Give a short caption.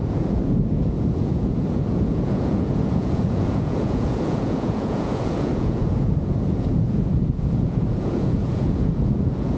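Rough surf breaking and churning in foamy whitewater, a steady low rush of water, with heavy wind buffeting the microphone.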